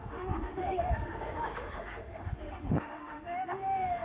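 Several people chatting and talking over one another, with one sharp knock about three seconds in.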